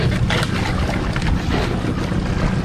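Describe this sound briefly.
Outrigger fishing boat's engine running with a steady low hum, under the wash of water and wind buffeting the microphone.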